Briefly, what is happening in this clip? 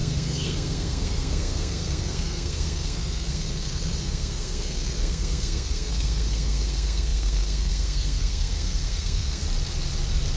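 Gas burner under a large steel wok running steadily, a low rushing rumble with a thin hiss over it from fat heating in the pan.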